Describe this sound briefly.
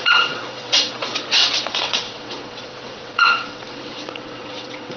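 A squeaky plush dog toy being squeaked over and over as West Highland white terriers chew and tug at it.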